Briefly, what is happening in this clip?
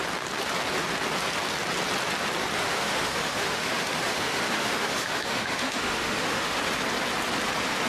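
Steady rain falling, a dense even hiss.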